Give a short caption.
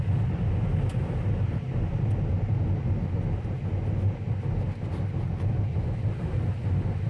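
Steady low rumble of a car driving along a wet road, engine and tyre noise heard from inside the cabin.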